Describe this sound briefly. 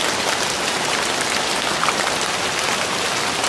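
Steady rain falling: an even hiss made of many small drop impacts, with no let-up.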